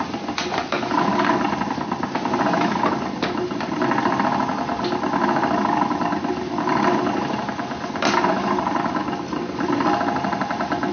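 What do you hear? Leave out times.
Wooden treadle spinning wheel spinning wool: the big wheel and flyer turning with a steady whir, with occasional light knocks.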